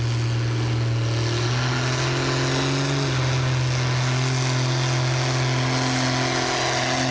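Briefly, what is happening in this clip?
John Deere farm stock tractor's diesel engine running at full load as it pulls a weight-transfer sled down the track.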